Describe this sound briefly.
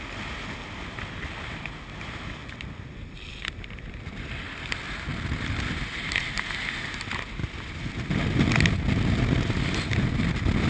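Rough open-sea noise on a ship's deck: waves breaking against the hull and wind buffeting the microphone in a steady rush.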